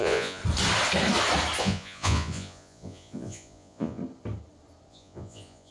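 A baby splashing in bathwater: a loud burst of splashing for about two seconds, a sharp knock just after, then a few smaller splashes and taps.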